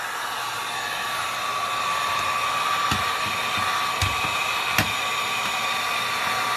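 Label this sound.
heat gun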